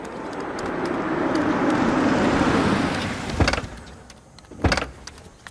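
A Mahindra Bolero SUV drives up and pulls to a stop, its sound swelling for a few seconds and then dying away. Then come two sharp clunks about a second apart as its door is worked.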